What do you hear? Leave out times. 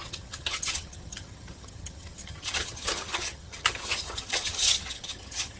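Clear plastic sheet crinkling and crackling as it is handled and peeled away from paper wet with PVA glue, in irregular bursts with quieter stretches between.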